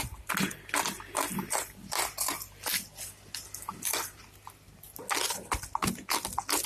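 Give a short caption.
German Shepherd puppy gnawing on a calcium bone.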